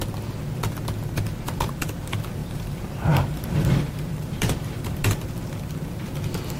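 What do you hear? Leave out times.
Laptop keyboard typing: faint, irregular key clicks.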